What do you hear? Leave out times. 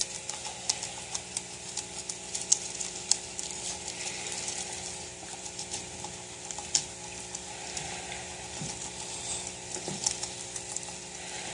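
A guinea pig munching leafy greens: faint, irregular crunching clicks. A steady low hum sits underneath.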